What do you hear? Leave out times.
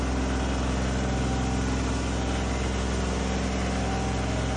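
Kioti compact tractor's diesel engine running at a steady, even speed as the tractor is driven along.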